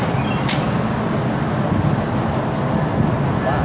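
Outdoor ambience with a steady low rumble and faint bird chirps, broken by one sharp click about a second in.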